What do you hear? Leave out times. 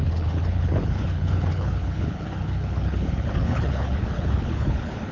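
Side-by-side UTV engine running steadily, heard from inside the cab as it drives along a dirt track, a continuous low drone with road noise over it.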